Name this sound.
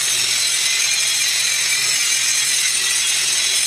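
angle grinder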